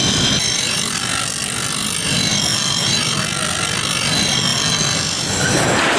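Steel butcher-knife blade, forged from bearing steel, being ground against a motor-driven grinding wheel: a steady grinding hiss. It changes in tone about half a second in and swells briefly near the end.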